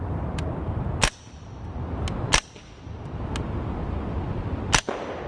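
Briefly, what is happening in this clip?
Suppressed shots from a B&T KH9 9 mm pistol fitted with an Octane 9 suppressor and firing 147-grain ball, about fourteen sharp reports.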